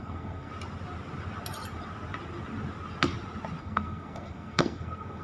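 Spoon and fork clinking against a plate during eating, with about four sharp clicks in the second half over a faint steady tone.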